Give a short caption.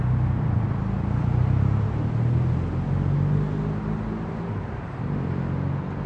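Low engine rumble of a passing motor vehicle over a steady background hum.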